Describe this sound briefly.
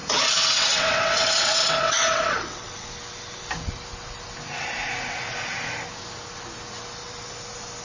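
US Concepts CRD-300 automatic handrail drilling machine cycling its pneumatics over a steady faint hum.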